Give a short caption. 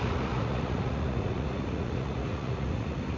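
R46 subway train pulling out of the station, its low rumble of wheels and motors fading steadily as it recedes down the tunnel.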